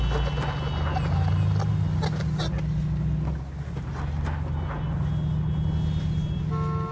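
Car engine and road rumble heard from inside the cabin of a moving car, low and steady, with scattered small clicks and a brief pitched tone near the end.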